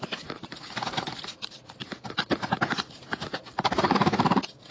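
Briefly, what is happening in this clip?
Metal spoon clinking and scraping against a stainless steel bowl in rapid, irregular strokes as rice is mixed.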